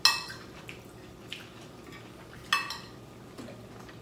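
Tableware clinking during a meal: a metal utensil or glass striking dishes, with two sharp clinks that ring briefly, about two and a half seconds apart, and a few lighter taps between them.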